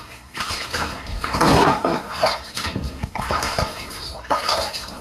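Bathwater splashing and sloshing in a bathtub in uneven bursts as a hand scoops water over a chicken held in the bath.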